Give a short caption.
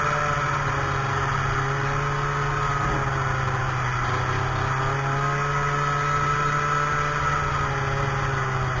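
Snowmobile engine running under way at a fairly steady speed, its pitch dipping and recovering a few times as the throttle eases off and opens again.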